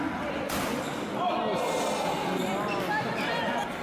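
A sharp racket-on-shuttlecock hit in a badminton rally about two-thirds of a second in. Loud shouting voices follow from about one and a half seconds in, echoing in the sports hall as the point is won.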